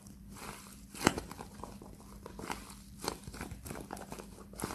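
Homemade taped-paper cake squishy crinkling as it is squeezed and turned in the hand, with scattered crackles and one sharper crackle about a second in.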